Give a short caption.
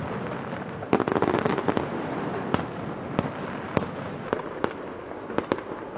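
Aerial fireworks display: a rapid succession of shell bursts and sharp reports over a continuous crackle.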